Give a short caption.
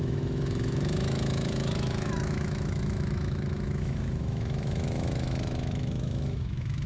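ATV engine running steadily.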